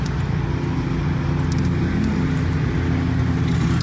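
A motor engine running with a steady low drone that grows a little louder towards the end, with a few faint clicks over it.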